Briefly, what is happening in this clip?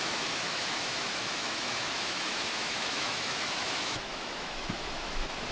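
Steady rushing hiss of waterfall water.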